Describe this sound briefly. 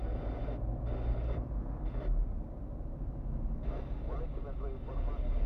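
Car driving heard from inside its cabin.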